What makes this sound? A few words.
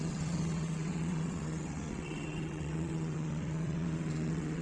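road traffic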